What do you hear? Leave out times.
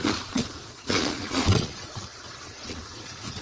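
Stream water trickling and gurgling into yellow plastic jerry cans, broken by irregular knocks and clatters as the hollow cans and their caps are handled at the water's edge.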